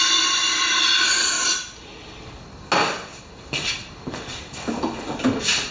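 Aerosol spray can hissing loudly for about two seconds, typical of starting fluid being sprayed into a hard-starting small mower engine. A sharp knock follows about two and a half seconds in, then a few lighter clicks and taps.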